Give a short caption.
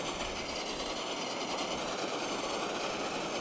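Case IH 7088 Axial-Flow combine running close by as it cuts, with its cutter bar banging away.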